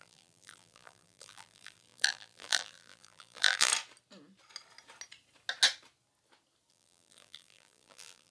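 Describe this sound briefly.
Close-miked eating: chewing and small mouth sounds, with chopsticks clicking against a glass bowl of noodle soup.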